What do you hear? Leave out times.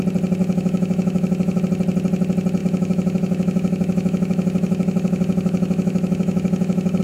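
Piston air compressor running steadily under load, with a fast, even pulse from its pump as it builds tank pressure toward the pressure switch's cut-out.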